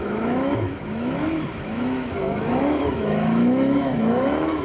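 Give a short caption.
Toyota GT86 drift car's engine revving up and down over and over as it is held in a slide.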